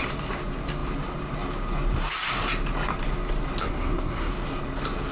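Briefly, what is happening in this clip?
Trading cards being handled on a padded table: a few soft swishes as cards are picked up and gathered.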